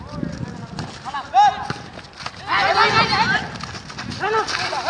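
Several men shouting and calling out together during a street football game, loudest about two and a half seconds in. A sharp thump about a second in, with lighter knocks of feet and ball on pavement around it.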